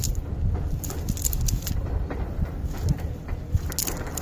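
A fishing net being handled and shaken, its mesh and the weeds caught in it rustling, with many short scattered clicks over a low rumble.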